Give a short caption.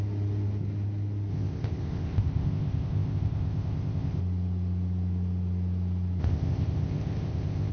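Bombardier Dash 8 Q400 turboprop heard from inside the cabin on takeoff: a loud, steady propeller drone.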